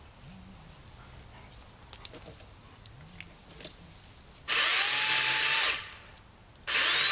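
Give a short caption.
Remington Ranger electric chainsaw running in three short bursts, the last one shortest, each with a steady motor whine, cutting small limbs of a fallen tree.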